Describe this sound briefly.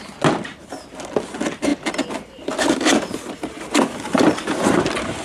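Cardboard box being handled and opened.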